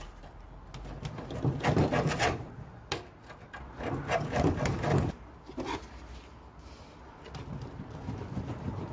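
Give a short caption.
Irregular metal clunks, knocks and scraping from hand tools working on a rusty Classic Mini lower suspension arm clamped in a bench vise, as the nut on the arm's pin is undone.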